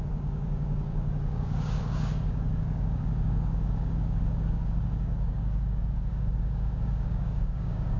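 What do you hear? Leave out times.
The fuel-injected Chrysler 440 cubic-inch (7.2 L) V8 of a modified 1974 Jensen Interceptor on the move, giving a deep, steady throb. The engine note steps to a new pitch a few times as the load or road speed changes.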